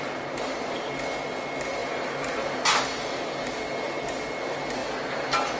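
Steady din of forging machinery with faint scattered clicks, broken by one loud metallic bang about three seconds in and a lighter knock a little past halfway.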